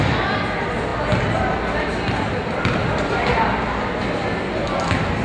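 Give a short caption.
Indistinct crowd chatter in a gymnasium.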